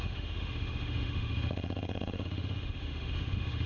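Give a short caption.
Honda NC750X's parallel-twin engine running as the motorcycle rides through loose sand, the engine note rising and falling several times.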